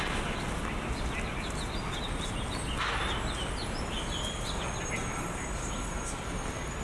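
City street ambience: a steady low rumble with small birds chirping for the first few seconds. One short, louder noise stands out about three seconds in.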